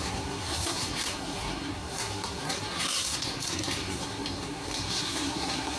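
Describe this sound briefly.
Hands opening a small cardboard bulb box and handling its packaging and the plastic headlight housing: scattered light clicks, taps and rustles over a steady background hum.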